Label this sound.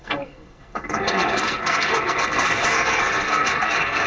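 crowd applause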